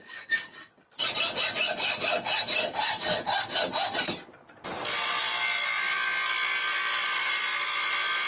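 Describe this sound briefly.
Hacksaw cutting a mild steel bar clamped in a vise, in quick back-and-forth strokes, heard in several separate stretches.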